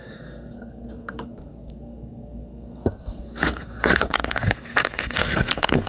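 A phone being handled close to its own microphone: from about three seconds in, a quick run of clicks, taps and rubbing, over a low steady hum.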